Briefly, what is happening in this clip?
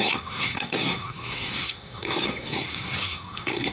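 Wooden stick poking and scraping in loose, dry crumbly soil at a burrow mouth: irregular crunching and scratching with a few sharp clicks.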